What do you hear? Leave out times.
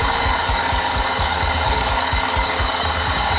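Model vertical reversing steam engine, built to Elmer Verburg's design #38, running on steam from a small gas-fired vertical boiler: a steady mechanical running sound with a rapid low pulsing.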